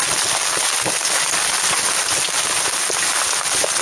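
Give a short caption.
Rain falling in a thunderstorm: a steady hiss with many sharp drop impacts scattered through it.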